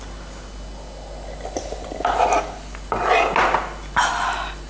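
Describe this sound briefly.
Metal spoons scraping and tapping on a wooden board as two people eat, in short scattered clicks and scrapes.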